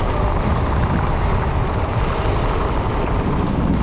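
Steady wind buffeting on the camera microphone from a mountain bike descending at about 42 km/h, with the tyres hissing on wet asphalt.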